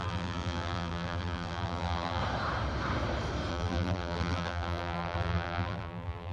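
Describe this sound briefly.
Jet airliner engines of landing aircraft heard across the airfield.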